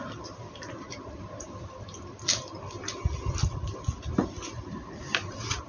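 A person chewing a mouthful of nasi uduk, with a few sharp clicks and scrapes of a metal spoon and fork against the paper-lined plate, one about two seconds in and several more past the middle.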